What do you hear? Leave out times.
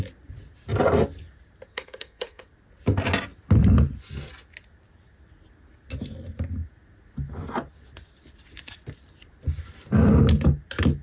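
Hard plastic Mrs. Potato Head parts being handled and pushed into the toy's plastic body.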